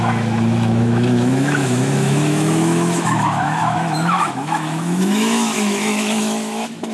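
Subaru Impreza WRX STI's turbocharged boxer (flat-four) engine revving hard under load, its pitch rising and falling as the driver works the throttle through the hairpin, with the tyres squealing as the car slides in the middle of the run.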